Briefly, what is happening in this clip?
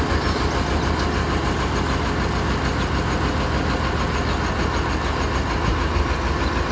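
A narrowboat's National 2DM two-cylinder diesel engine running steadily with an even exhaust beat.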